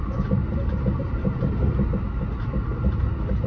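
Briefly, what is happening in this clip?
JR West 289 series electric train running, heard from inside the passenger cabin: a steady low rumble of wheels on rail.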